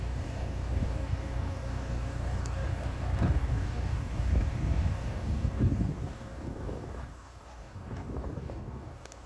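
Caterpillar 320 Next Gen excavator's diesel engine idling with a steady low drone, heard from beneath the machine, with a few louder knocks in the middle; the drone drops in level about seven seconds in.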